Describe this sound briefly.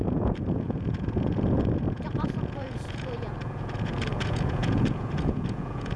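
A vehicle's engine running under way, with wind buffeting the microphone throughout; the loudness rises and falls with the gusts.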